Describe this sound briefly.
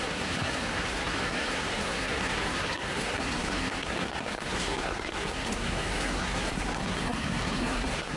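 Light rain pattering on an umbrella overhead: a dense, even crackle of small drops.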